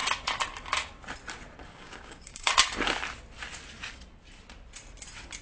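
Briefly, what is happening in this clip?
Plastic packet crinkling as batasha sugar drops are taken out, with light clicks and taps of the drops set down on a metal plate.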